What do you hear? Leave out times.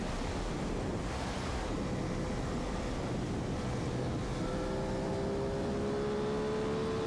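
Motorcycle riding at speed with heavy wind rushing over the microphone. The Aprilia Tuono 660's parallel-twin engine rises in pitch as it accelerates hard through the gears several times, with short breaks between the pulls at the shifts.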